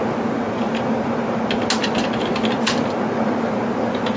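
Sparse keystrokes on a computer keyboard: a handful of separate clicks, the clearest about two and three seconds in, over a steady low hum.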